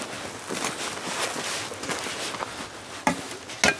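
Two sharp metal knocks about half a second apart near the end, as a steel shovel blade is set down on a rusty steel burn barrel. The second knock is the louder.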